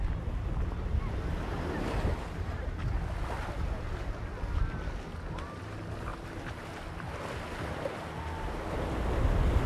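Small waves washing up and draining back on a sandy beach, with gusts of wind rumbling on the microphone.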